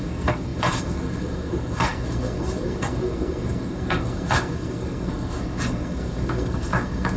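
Chef's knife tip tapping and clicking against a hard tray while cutting the cores out of tomato slices: faint, irregular taps, the loudest a little before the end. A low steady hum sits underneath.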